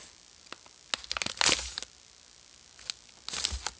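Plastic snack wrapper crinkling and rustling faintly in several short bursts as a sticker card is worked out of it by hand.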